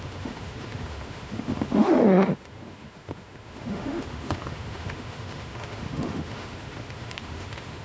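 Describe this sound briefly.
Steady rain falling in woodland, with a backpack's zip pulled closed in a few short rasping strokes.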